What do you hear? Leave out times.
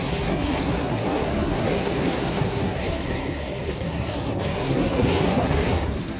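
Surf washing onto a sandy beach, with wind buffeting the microphone.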